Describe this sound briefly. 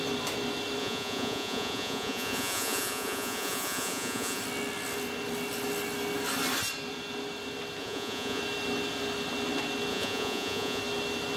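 Table saw ripping a board of caxeta wood lengthwise into a strip 7 mm thick. The saw runs steadily throughout, and the cutting noise comes in three passes.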